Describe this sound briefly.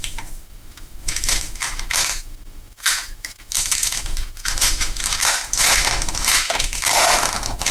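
Foil wrapper of a 2020 Topps Chrome Black baseball card pack crinkling in the hands in short rustles.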